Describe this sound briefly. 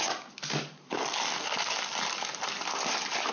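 Foil-wrapped trading card packs and their cardboard box being handled: irregular crinkling and rustling as the packs are pulled out of the box.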